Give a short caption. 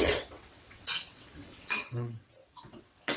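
Metal spoons and chopsticks clicking against bowls during a meal, a few separate clinks.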